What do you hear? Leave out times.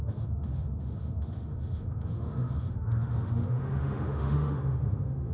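Dry-erase marker writing on a whiteboard: a series of short, quick strokes over a steady low hum.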